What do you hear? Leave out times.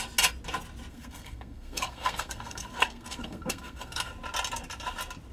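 Light metallic clicks, taps and clinks, irregular throughout, as a sheet-metal electrical access cover is handled and fitted against a boat water heater's metal panel.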